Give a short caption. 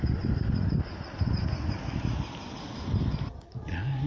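Wind buffeting the microphone in irregular low gusts, over a faint, steady, high-pitched pulsing whine.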